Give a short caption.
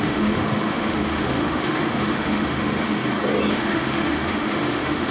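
A small motor humming steadily.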